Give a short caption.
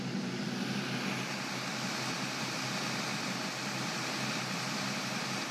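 New Holland TR98 combine's diesel engine and threshing machinery running steadily under load while its unloading auger empties soybeans into a truck.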